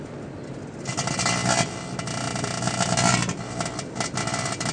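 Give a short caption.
Microwave oven running with a steady low electrical hum, overlaid by irregular bursts of crackling and hissing from sparks and burning inside the cavity, where a lighter and aerial spinner fireworks are being microwaved.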